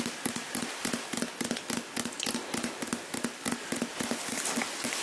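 Fingernails tapping quickly and irregularly on the cover of a book held right against the microphone, a close, crisp run of small clicks.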